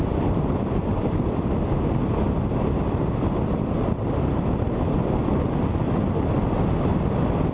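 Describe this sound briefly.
Bass boat running fast across open water: a steady, loud rush of wind on the microphone mixed with the boat's motor and hull on the water.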